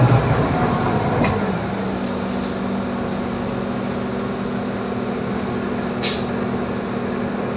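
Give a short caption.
Solaris Urbino 18 III articulated diesel city bus heard from inside the passenger cabin while driving.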